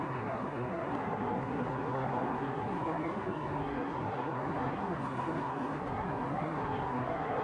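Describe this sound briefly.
Steady, unchanging noise with a faint low hum underneath, like a running engine or traffic.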